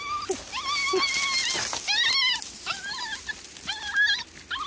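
Puppies whining in high, wavering cries, again and again and sometimes overlapping, with a few short lower yips.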